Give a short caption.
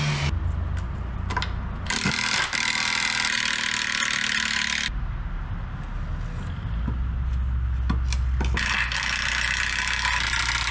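Cordless circular saw cutting through a wooden board in separate passes.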